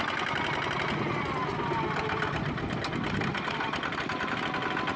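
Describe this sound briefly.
Single-cylinder diesel engines of Kubota walking tractors running and chugging as they haul trailers of rice sacks along a field track. The sound shifts in level and pitch as one passes close by and others approach.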